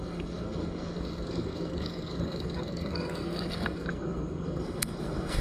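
A steady low hum over a noise haze, with a faint high wavering animal call from about one to two and a half seconds in, and a few sharp clicks, one just after the start and two near the end.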